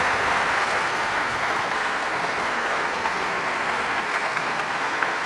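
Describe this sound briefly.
Audience applauding right after the final chord of a Baroque concerto, starting suddenly, holding steady.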